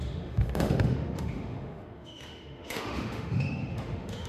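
Badminton doubles play on a hall court: sharp racket hits and thudding footsteps, with a heavy thud about half a second in, and short high shoe squeaks on the court floor.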